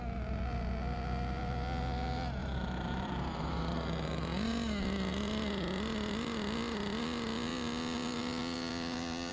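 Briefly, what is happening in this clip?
Small two-stroke nitro glow engine of an RC buggy (an O.S. engine) running on a rich break-in tune, its pitch wavering up and down with light throttle as the buggy makes slow circuits.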